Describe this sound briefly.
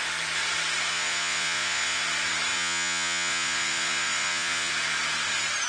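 Bosch GSB 550 corded impact drill running at full speed, drilling into a weathered wooden log.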